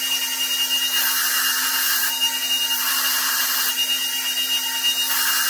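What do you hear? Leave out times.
Belt grinder running steadily with a constant hum.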